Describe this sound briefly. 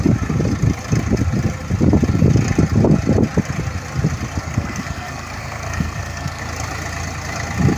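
Agri King tractor engine running under load as it pulls a disc plough through the soil.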